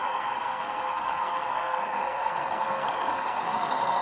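Model Irish 181 class diesel locomotive's DCC sound decoder playing diesel engine sound through a small 30x17 speaker, with the model's running noise on the track. The engine note climbs slightly and grows steadily louder as the loco approaches.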